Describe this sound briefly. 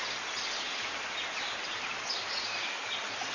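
Outdoor ambience: a steady, even hiss with many birds chirping and calling throughout.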